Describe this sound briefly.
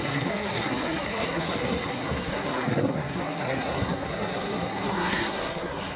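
Scania R420 truck's inline-six diesel engine idling steadily.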